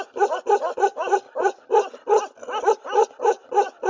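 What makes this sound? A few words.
dog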